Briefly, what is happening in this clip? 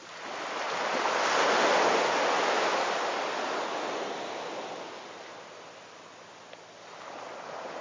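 Heavy ocean surf.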